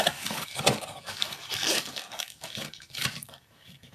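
Cardboard shipping box and plastic wrapping being ripped and crinkled as the phone box is pulled out, a quick run of tearing and rustling that dies down about three and a half seconds in.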